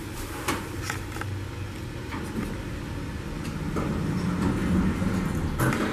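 Otis hydraulic elevator cab door closing with a few light clicks, then, about three and a half seconds in, a low steady hum grows as the hydraulic pump starts and the car begins to rise.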